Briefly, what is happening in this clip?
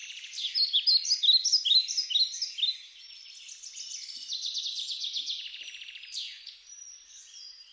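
Birdsong: a small songbird singing long runs of rapid, high trills and chirps, broken by short pauses.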